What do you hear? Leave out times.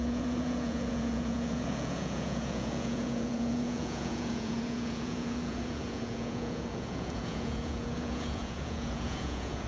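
Heavy diesel engines running as a tractor and a truck move through a muddy maize field.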